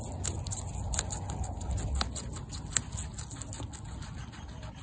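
Guinea pig biting into and chewing a grape: quick, irregular crunching clicks, with one sharper click about three seconds in.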